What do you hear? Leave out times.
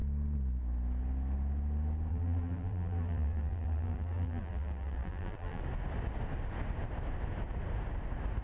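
Audi TT-S's turbocharged 2.0-litre four-cylinder engine and exhaust while driving, the pitch rising several times as the car pulls away and accelerates.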